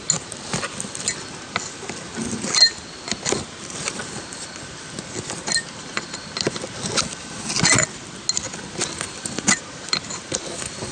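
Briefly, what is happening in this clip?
Open-end steel wrench clinking against the bolts and cast body of a car-wash pressure pump's three-port head as the bolts are worked: irregular sharp metal clicks and clinks, a few of them much louder.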